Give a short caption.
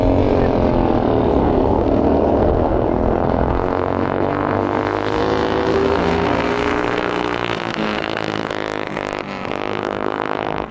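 Pre-war vintage motorcycle engines running and revving, the pitch rising and falling as they accelerate.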